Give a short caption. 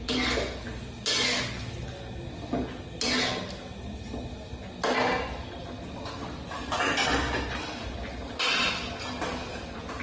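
Metal spatula knocking and scraping against a steel wok during stirring.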